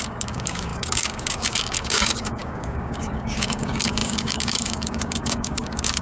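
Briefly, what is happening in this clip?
Rustling and crackling handling noise: things and fabric being moved about.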